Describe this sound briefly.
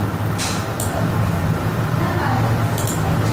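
A few short computer-mouse clicks, some in quick pairs, over a low steady hum.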